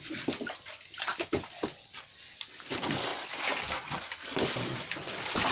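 Muddy water splashing and sloshing inside a concrete well ring as a man digs and scoops at its bottom: irregular short splashes, the loudest just before the end.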